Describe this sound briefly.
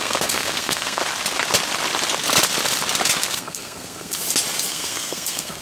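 Food sizzling in a metal pot on top of a hot wood stove.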